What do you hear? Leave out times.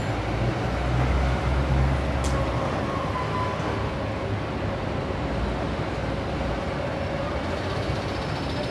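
Road traffic on a city boulevard.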